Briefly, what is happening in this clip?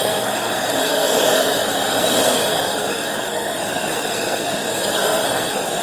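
Bissell 3-in-1 stick vacuum running with a steady whine and rush of air, pushed back and forth over a shag rug as it sucks up Cheerios; the level swells and dips slightly with the strokes.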